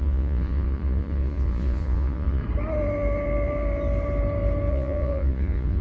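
A single long call held on one steady pitch for about two and a half seconds, starting about three seconds in, over a steady low outdoor rumble.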